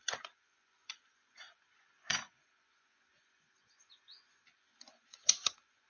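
Paper and packaging crinkling and rustling as a leaflet and an instruction manual are handled in a cardboard box, in several short bursts, the loudest a little past halfway. A faint bird chirps twice about three and a half seconds in.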